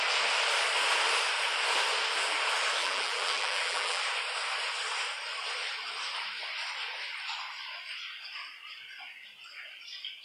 empty-toilet-cistern
Empty the toilet cister. Water sound.
cadena, empty